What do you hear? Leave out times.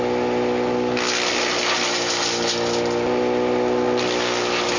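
Bobcat T750 skid steer's diesel engine running hard to drive an Erskine 8-inch hydraulic brush chipper, giving a steady droning whine with a hiss of chipping over it, changing abruptly a few times.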